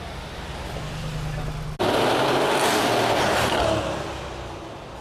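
A car passing close by on the street: a low engine hum building, then engine and tyre noise jumping to loud about two seconds in and fading away over the next couple of seconds.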